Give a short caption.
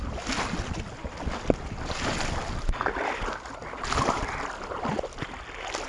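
Wind buffeting the microphone over water splashing and sloshing in shallows, from wading legs and a hooked fish fighting at the surface.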